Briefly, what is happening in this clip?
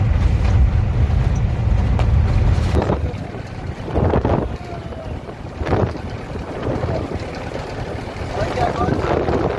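Agrale-based motorhome driving on a gravel road, heard from inside the cab.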